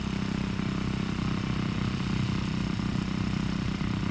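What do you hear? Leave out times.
Engine running steadily.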